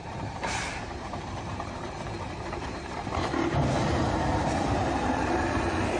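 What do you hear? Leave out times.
Shay geared steam locomotive working toward the camera and passing close. Its running grows steadily louder.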